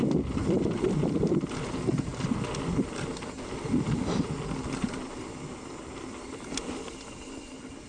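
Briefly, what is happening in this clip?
Mountain bike riding fast down a dirt jump trail: a steady rush of tyres on dirt and air past the microphone, rising and falling with speed, broken by several short knocks and rattles from the bike over bumps and landings.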